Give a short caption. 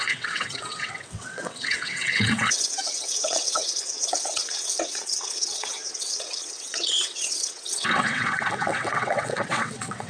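Vinegar solution poured from a plastic gallon jug through a funnel into a car radiator, splashing and trickling as the radiator is filled for a coolant flush.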